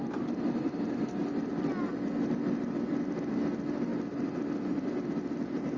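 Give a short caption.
Jet airliner cabin noise during the climb after takeoff: the steady, loud drone of the turbofan engines and airflow heard from a window seat, with faint passenger voices underneath.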